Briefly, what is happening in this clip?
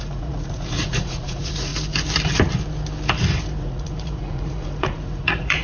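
Kitchen knife slicing through a crisp white onion on a wooden cutting board: irregular crunchy cuts and knocks of the blade on the board.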